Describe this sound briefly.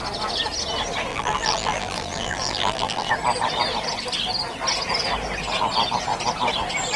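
A flock of grey domestic geese honking and gabbling, many short overlapping calls without a break.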